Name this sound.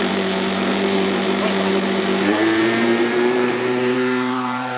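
model airplane engine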